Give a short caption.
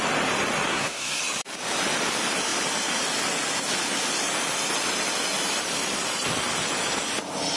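CNC plasma cutter torch cutting thin aluminium sheet: a loud, steady hiss of the arc and air.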